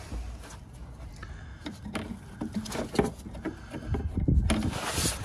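Handling noise in a van's engine bay: rustling and light knocks as a gloved hand brushes along rubber hoses and the phone is moved around, growing louder with a few low thumps about four seconds in.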